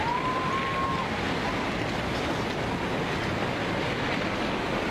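Tsunami floodwater surging through a town, a loud, steady rushing of churning water. A thin wavering tone sounds over it in the first second.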